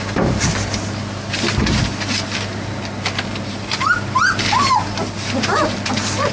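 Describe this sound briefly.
Three-week-old German Shepherd puppies whimpering.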